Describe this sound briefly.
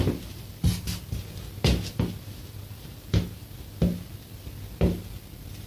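Nike Air Force 1 sneakers shifting and rocking onto the toes on a tile floor: about a dozen irregular soft taps and scuffs of the rubber soles, some with a short creak.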